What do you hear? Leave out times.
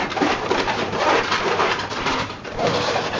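Inflated latex modelling balloons squeaking and rubbing against each other as they are twisted together to attach the head's knot to the body.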